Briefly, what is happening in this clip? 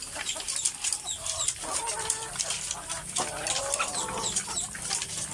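A flock of caged laying hens clucking, mixed with many short clicks and taps.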